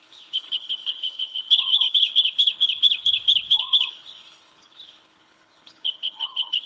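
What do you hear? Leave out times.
Brown treecreeper calling.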